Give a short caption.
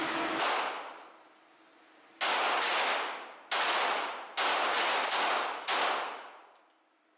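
Five 9mm shots from a Glock 19 Gen 4 pistol, fired in an indoor range, each echoing off the walls as it dies away.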